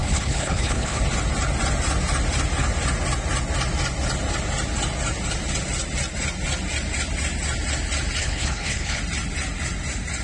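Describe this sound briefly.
Two ALCO-engined WDM3D diesel locomotives, 16-cylinder engines running under power as they pull slowly past: a loud, steady, rhythmic throb.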